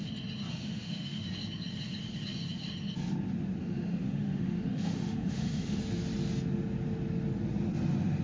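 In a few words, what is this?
machinery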